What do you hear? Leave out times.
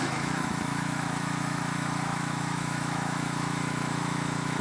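Small gas engine of a pressure washer running steadily while its wand sprays water onto a wheel to blast off old plastidip and paint.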